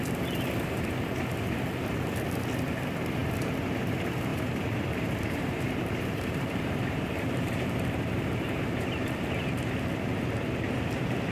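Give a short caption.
Sealcoat spray rig running steadily, with the hiss and crackle of sealer spraying from a hand wand onto asphalt.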